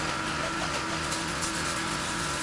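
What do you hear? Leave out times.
Pressure washer running steadily: an engine's hum under the hiss of the high-pressure water jet rinsing vinyl siding.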